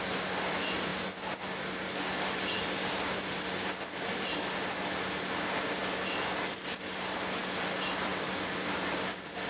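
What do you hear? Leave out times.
Plastic extrusion line for polymer pencils running: a steady machine noise with a constant low drone and a thin high whine.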